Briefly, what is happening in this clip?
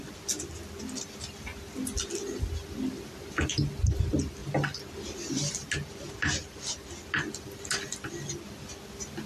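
Close-miked eating sounds: crisp layered flatbread torn by hand and dipped in curry, with wet chewing and mouth clicks coming as irregular short crackles and ticks. A faint steady hum runs underneath.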